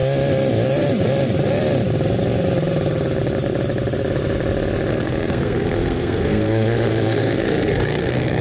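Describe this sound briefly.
Toyan FS-L400BGC miniature water-cooled inline four-cylinder gasoline engine running in an RC 6x6 truck, its pitch rising and falling again and again as the throttle opens and closes.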